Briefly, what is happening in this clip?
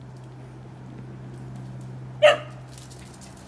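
Dogs barking at play.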